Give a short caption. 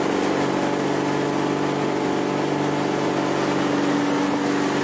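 Ski boat's engine running steadily at towing speed: a constant drone with a rushing hiss over it.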